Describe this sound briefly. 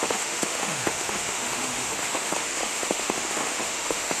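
Steady rain falling on the surface of a pond, many small drop hits heard throughout.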